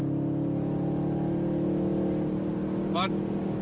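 Tuned Audi RS7 C8's 4.0-litre twin-turbo V8 with a Milltek exhaust, heard from inside the cabin, pulling hard in sixth gear at around 180 to 200 km/h, its note rising slowly. A little past halfway the steady note turns rougher as the throttle comes off.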